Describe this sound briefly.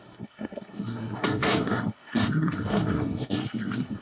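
Rustling and knocks of a hand-held phone rubbing against a hoodie and being moved about, in irregular bursts with a few sharp clicks.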